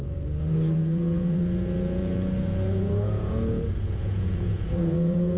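Nissan 370Z's V6 engine heard from inside the cabin, pulling hard under full throttle with its note climbing. It breaks off for an upshift about three and a half seconds in, then climbs again in the next gear.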